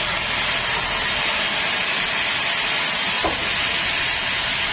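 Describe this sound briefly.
Sawmill band saw running steadily and cutting a keruing log, a continuous hissing saw noise with a faint steady whine under it.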